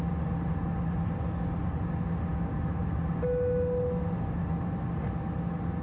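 Steady cabin noise of an Airbus A320 in flight: a constant low rumble with a steady hum. About three and a half seconds in, a short, clear tone sounds for just under a second.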